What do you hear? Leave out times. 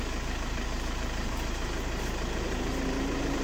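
Steady low rumble of a motor vehicle engine idling.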